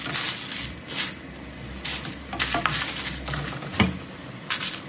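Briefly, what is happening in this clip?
A chef's knife chopping chives on a wooden cutting board in a quick run of even taps.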